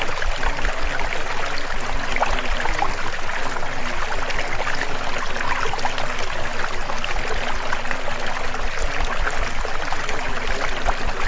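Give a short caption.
Steady rushing sound of flowing stream water, unchanging, over a constant deep hum.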